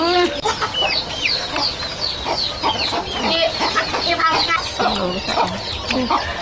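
Chickens clucking and calling, many short calls overlapping one another.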